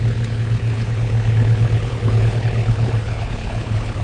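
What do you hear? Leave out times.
A car engine running nearby with a steady low hum.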